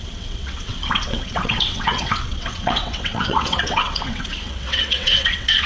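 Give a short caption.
A puppy pawing at the water in its bowl: small irregular splashes and drips, with its paw knocking against the bowl.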